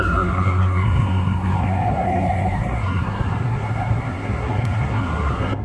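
Emergency vehicle siren wailing over a low rumble, its pitch gliding slowly down, then up and down again, cut off suddenly near the end.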